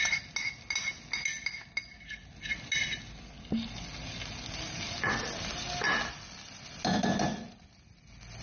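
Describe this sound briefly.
Spatula scraping and tapping spice masala off into a steel pot.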